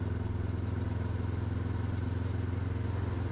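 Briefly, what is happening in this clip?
QJ Motor SRT 700's parallel-twin engine running steadily while the motorcycle cruises at about 60 km/h, heard from the rider's seat with wind and road noise.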